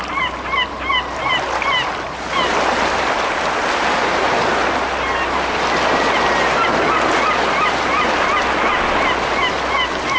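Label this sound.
seagull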